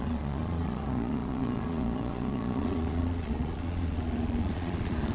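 A motorcycle engine running close by at low speed, its pitch wavering slightly, over a steady hum of street traffic.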